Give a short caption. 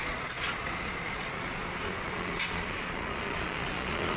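Fried rice cooking in a wok over a gas burner.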